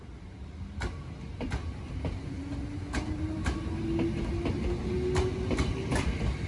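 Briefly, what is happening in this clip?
Hakone Tozan Railway 2000-series electric train pulling out of a station.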